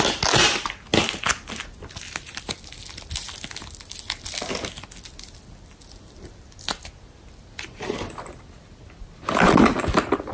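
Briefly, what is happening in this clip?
Hands crinkling and tearing thin plastic packaging, in several crackly bursts with quiet stretches between.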